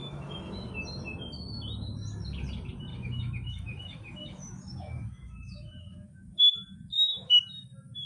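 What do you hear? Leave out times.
Caged jongkangan songbird singing its call, rendered as "king kung kang king": scattered chirps.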